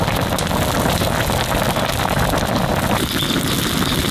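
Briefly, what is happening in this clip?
Open wood fire crackling under a wok of broth that is boiling hard, a dense hiss of bubbling and fine popping.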